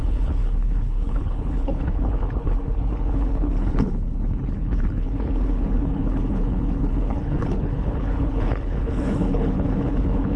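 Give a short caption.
Wind rushing over the microphone of a handlebar-mounted camera on a road bike at race speed, with a steady hum and rumble from the tyres on the asphalt.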